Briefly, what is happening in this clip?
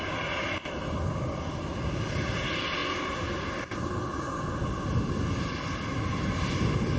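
Airbus A319 corporate jet's engines running as it rolls along the runway: a steady jet whine over a low rumble.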